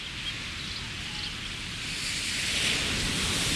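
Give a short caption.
Small waves washing onto a sandy beach: a steady hiss of water that rises and falls in slow surges.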